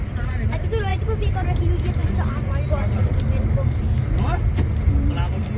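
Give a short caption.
Steady low rumble of a car on the move, heard from inside the cabin, with faint voices now and then.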